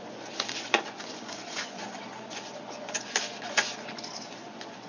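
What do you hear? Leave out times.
Unboxing handling noise: cardboard flaps and bubble-wrapped ring light being handled.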